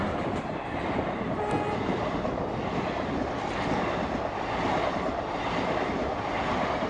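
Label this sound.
train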